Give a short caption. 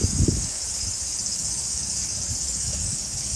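Steady, unbroken high-pitched chorus of insects such as crickets.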